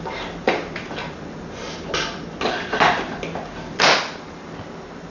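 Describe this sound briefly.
Sign language made audible: irregular soft slaps and taps as the signer's hands strike each other and his body, about nine in all.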